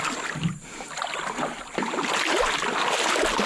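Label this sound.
boat and water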